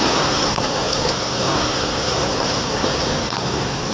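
A car's 3.7-litre V6 idling, heard from inside the cabin as a quiet steady hum, with two light clicks, one about a second in and one near the end.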